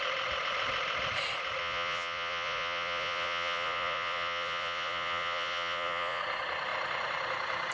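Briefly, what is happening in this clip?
An RC Liebherr LRT 1100-2.1 crane model running with a steady engine-like drone and motor whine as it hoists a load.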